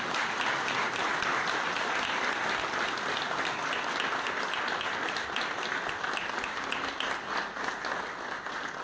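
A group of people applauding, steady clapping that dies away near the end.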